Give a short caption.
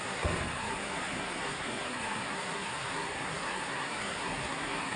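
Steady even hiss of room and microphone noise in a large gym.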